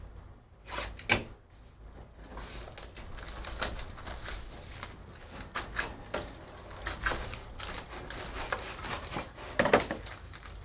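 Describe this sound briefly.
Basketball trading card packs being torn open by hand: wrappers crinkling and tearing, with scattered sharp clicks and taps as cards and cardboard are handled.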